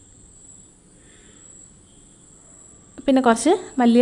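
A steady, thin high-pitched whine over quiet kitchen background, with a voice starting near the end.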